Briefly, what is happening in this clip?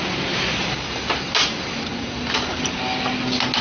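Hand tools working the bolts of a car engine's water pump pulley: scattered metal clicks and clinks.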